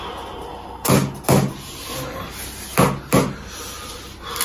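Mallet striking a wooden block held against a person's spine: four sharp knocks in two pairs, each pair less than half a second apart, as the practitioner taps to adjust the vertebrae.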